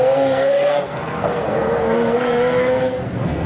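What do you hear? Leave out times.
Ferrari and other sports-car engines revving and accelerating past one after another, the pitch climbing through each gear and dropping at the shifts, with several cars overlapping.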